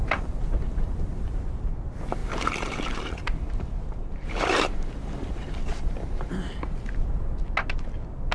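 Full-body prostration on gravel: sharp wooden clacks from the hand boards and the rough scrape of a body and hands sliding forward over stony ground. There are several single clacks and two longer scrapes, about two and about four seconds in.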